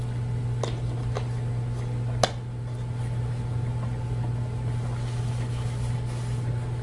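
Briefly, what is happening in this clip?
Steady low hum of room tone.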